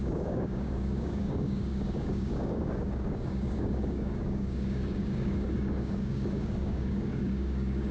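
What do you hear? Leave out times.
Sightseeing boat's engines running with a steady low drone, with wind buffeting the microphone in irregular gusts and the churning wake hissing behind the stern.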